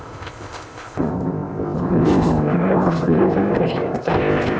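Heavy airstrike rumble: a loud, rough roar that starts suddenly about a second in, drops out briefly near the end, then comes back.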